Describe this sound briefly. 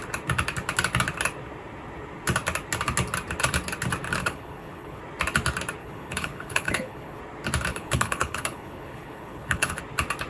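Fast typing on a Keychron V1 mechanical keyboard.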